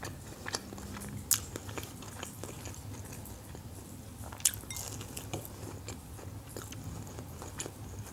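A person chewing food close to the microphone, with wet mouth sounds and short crisp clicks of bites. Sharp clicks come about one and a half seconds in and again near the middle, as she bites into a batter-fried shrimp.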